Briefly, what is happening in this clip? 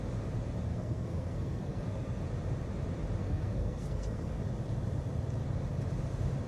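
Steady low engine rumble heard from inside a car's cabin as it moves slowly through a flooded road beside a large truck.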